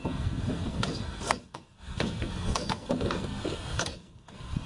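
Racing axes biting into standing-on logs in an underhand chop: several choppers' strikes overlapping in an irregular run of sharp wooden thwacks, about three a second, with two brief lulls.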